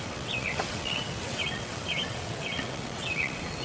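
A songbird sings a run of short whistled chirps, about two a second, some of them sliding down in pitch, over a steady low outdoor background noise.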